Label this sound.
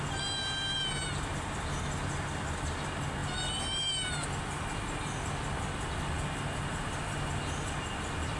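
cat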